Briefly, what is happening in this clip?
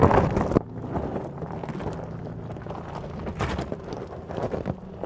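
Mercedes-Benz G580 electric SUV crawling over a loose, rocky dirt track, with gravel crunching and stones clicking and knocking under the tyres.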